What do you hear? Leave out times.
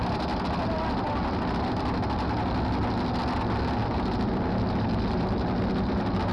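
Supercharged nitromethane-burning V8 engines of NHRA Funny Cars idling: a loud, steady rumble with no revving.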